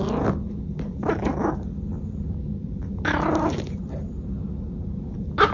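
A dog making short growling yaps in four separate bursts, each about half a second to a second long, a second or two apart.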